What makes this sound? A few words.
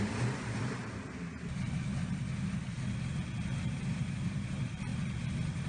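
car engine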